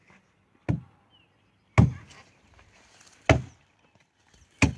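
Axe chopping into a tree trunk: four heavy blows into the wood, one every second or so.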